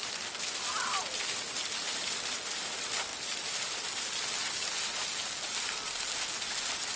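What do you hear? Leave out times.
Thin waterfall pouring down a cliff face and spattering onto the rocks below: a steady, even hiss of falling water, like heavy rain.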